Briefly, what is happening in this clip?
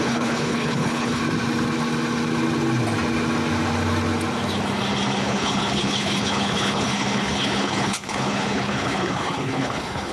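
Metal lathe running with a gunmetal bush bearing spinning in its chuck.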